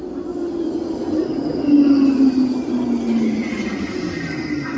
Soundscapes > Urban
final tram 28
finland, hervanta, tram